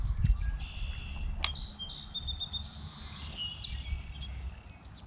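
Small birds call and trill over a steady low rumble, with one sharp click about one and a half seconds in.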